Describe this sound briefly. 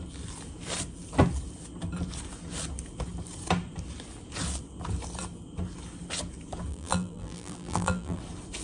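Plastic mixing bowl knocking and clicking lightly and irregularly against the surface beneath it as hands flip and round soft pizza dough inside it.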